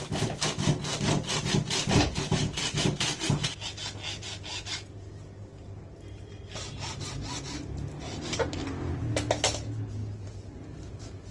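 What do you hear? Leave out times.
A hacksaw blade is worked by hand in quick back-and-forth strokes, cutting a WPC L-beading strip to length.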